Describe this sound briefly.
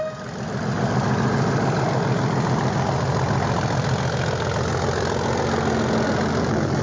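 DRS Class 37 diesel locomotive with an English Electric V12 engine, ticking over.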